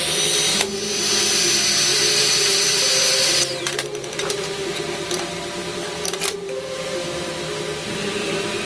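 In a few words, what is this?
power tool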